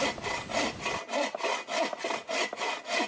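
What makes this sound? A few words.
hand saw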